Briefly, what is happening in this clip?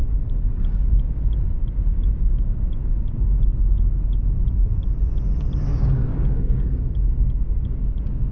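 Steady low rumble of engine and tyre noise heard inside a moving car's cabin.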